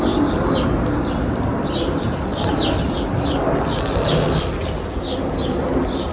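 A bird chirping in short, repeated chirps, two or three a second, over a steady low background noise.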